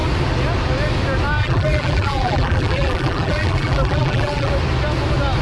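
Small jump plane's piston engine and propeller running steadily, a loud, unbroken drone heard from inside the cabin. Voices talk over it.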